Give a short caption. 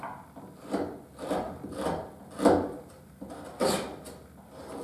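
Carving gouge driven into cherry wood with a mallet.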